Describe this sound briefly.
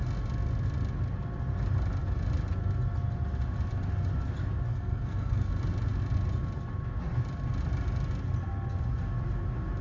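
Sengkang LRT train running, heard from inside the car: a steady low rumble, with several steady whining tones above it.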